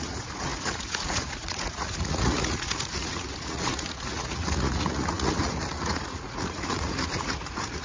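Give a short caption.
Footsteps crunching through fresh snow, an irregular steady crackle and crunch with a low rumble of wind on the microphone.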